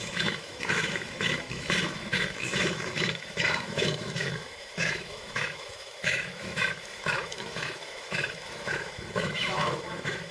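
A lion and spotted hyenas over a kill: a low, steady growl under a rapid run of short repeated cries, about three a second.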